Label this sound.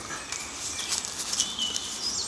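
bird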